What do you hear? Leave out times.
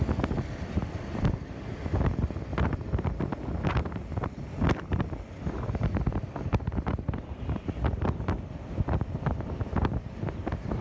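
Heavy wind buffeting on the microphone of a moving Yamaha scooter at about 60 to 80 km/h. Under it run the scooter's engine and road noise.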